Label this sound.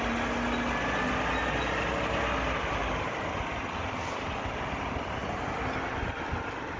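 garbage truck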